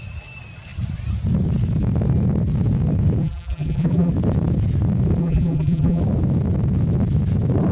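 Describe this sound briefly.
Wind buffeting the microphone.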